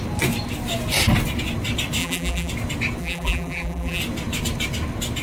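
Felt-tip marker squeaking and scratching across paper in quick short strokes while colouring in, with one thump about a second in.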